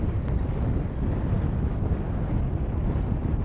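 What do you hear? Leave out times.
Steady wind buffeting the microphone over the low rumble of a Volkswagen Tiguan driving on a dirt road, with a few faint ticks along the way.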